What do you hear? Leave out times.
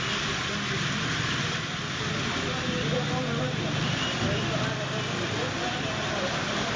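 Heavy rain pouring onto a flooded street and standing water, a loud steady hiss of drops.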